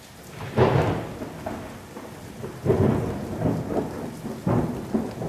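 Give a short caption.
Steady rain with three rolls of thunder.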